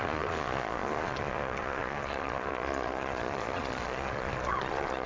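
Twin-turbine Airbus H135 helicopter flying away in the distance: a steady rumble of rotor and engine noise that slowly fades.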